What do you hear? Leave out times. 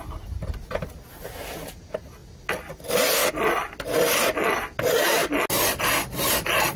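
A hand file is drawn back and forth along the edge of a motorcycle brake-disc steel knife blade clamped in a guide-rod bevel jig, cutting the edge bevel.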